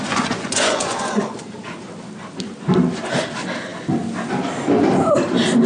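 A dog making sounds in three short noisy bouts, the last ending in a brief higher-pitched sound about five seconds in.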